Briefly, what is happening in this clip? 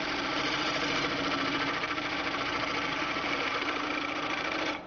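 A spindle gouge cutting a tenon on a rough-turned bowl blank spinning on a wood lathe at 850 RPM: a steady cutting hiss over the lathe's hum.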